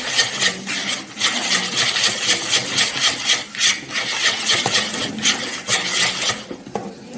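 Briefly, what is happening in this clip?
Hand whisk beating an egg, sugar and margarine mixture in a bowl.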